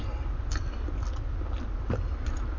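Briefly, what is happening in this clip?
A person chewing and biting soft boiled vegetables close to the microphone, with small wet mouth clicks scattered throughout. A steady low hum runs underneath.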